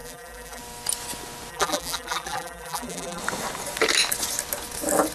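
Irregular clicks, knocks and light clatter of a bare circuit board being handled and set into the jaws of a PCB holder, starting about one and a half seconds in, with the loudest knock a little past the middle.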